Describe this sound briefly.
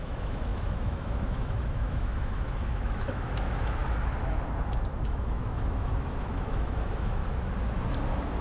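Road traffic heard while cycling along a city street, with a constant low wind rumble on the bike camera's microphone.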